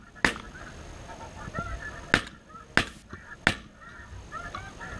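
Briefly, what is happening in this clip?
A volley of shotgun fire at snow geese: about nine shots in quick, overlapping succession, too fast for one gun.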